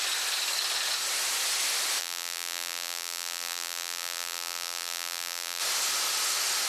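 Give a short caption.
Truck-mounted well-drilling rig drilling a geothermal borehole: steady loud machine noise of the running rig and air drilling, with cuttings and spray blowing out at the wellhead.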